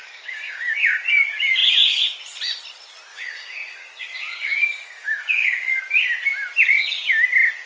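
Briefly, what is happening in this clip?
Small birds chirping and twittering, many short quick calls overlapping.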